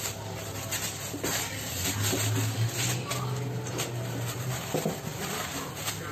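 A kitten batting and pushing a crumpled plastic bag across a hard floor: light crinkling and scattered small taps, with a single sharper knock about four and a half seconds in.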